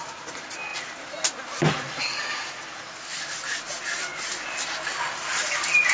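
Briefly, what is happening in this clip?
Soft rubbing as a palm rolls rice-flour dough into thin sticks on a flour-dusted wooden board, with birds chirping now and then.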